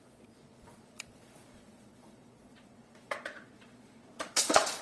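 Hard plastic knocks and rattles as a food processor's work bowl, loaded with roasted vegetables, is set down onto its motor base. The loudest cluster comes near the end, after a quiet stretch with a faint steady hum and one click.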